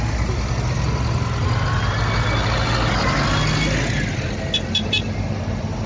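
Diesel engines of large farm tractors (Claas and Fendt) running steadily as they pass close by in a slow convoy, with tyre noise swelling as one goes right past. Three short horn toots come in quick succession about four and a half seconds in.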